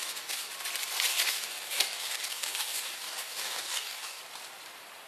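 Dry leaf litter rustling and crackling in short bursts as monkeys move over it, loudest in the first half and quieter after that.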